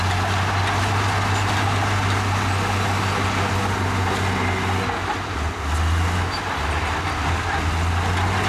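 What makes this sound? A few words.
bulldozer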